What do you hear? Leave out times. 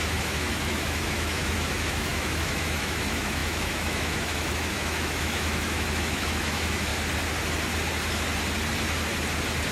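Steady, loud noise of a sand-sludge filter press and its plant running, with a low hum underneath.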